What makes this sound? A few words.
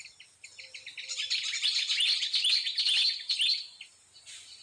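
bird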